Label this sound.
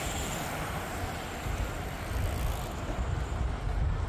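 wind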